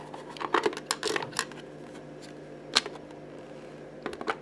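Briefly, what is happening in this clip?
Irregular clicks and knocks of a plastic blood pressure monitor case and its circuit board and parts being handled and fitted back together.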